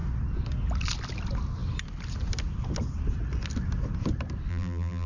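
Water splashing as a hooked mulloway thrashes at the surface beside a kayak, with several sharp knocks and clicks, over a steady low rumble of wind on the microphone.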